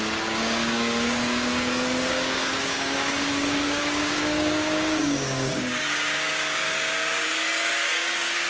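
Supercharged Ford six-cylinder engine pulling under load on a chassis dyno, its pitch climbing steadily as the revs rise. About five and a half seconds in, the note breaks off and gives way to a lighter engine sound that again rises slowly in pitch.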